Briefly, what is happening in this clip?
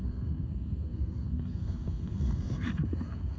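Outdoor background sound picked up by a phone's microphone: a steady low rumble with a steady high-pitched hiss over it, and a few sharp clicks.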